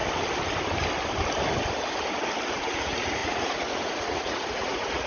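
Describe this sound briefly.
Shallow river running over rocks and stones, a steady rushing water sound.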